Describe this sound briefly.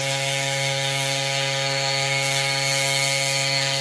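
Small airbrush compressor humming steadily while the airbrush blows air over freshly stencilled nail paint to dry it, a hiss of air above the hum that shifts a few times.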